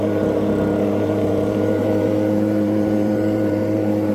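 Leaf blower running steadily, blowing wet leaves across a lawn: an even, pitched motor hum that dips briefly in pitch right at the end.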